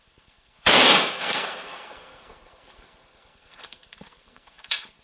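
A single very loud rifle shot from an AK-74 firing a 5.45x39 60-grain Hornady V-MAX round, about half a second in, with a quieter crack about half a second later and a long fading tail. A short, sharp crack follows near the end.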